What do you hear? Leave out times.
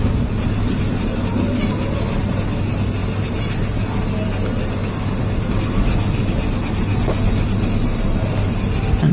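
A plastic packet of sketch pens rustling.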